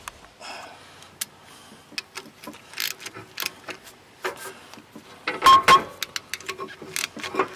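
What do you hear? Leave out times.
Hand ratchet clicking in short bursts with small metal rattles, as the brake hose bolt is tightened into a new rear brake caliper.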